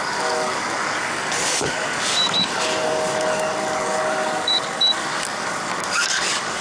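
Fishing reel's drag whining in short bouts as a hooked muskie pulls line off, the longest run about two seconds long near the middle, with a sharp click about two seconds in.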